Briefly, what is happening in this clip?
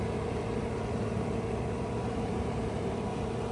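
Diesel harvest machinery running steadily under constant load, a heavy engine with a steady hum.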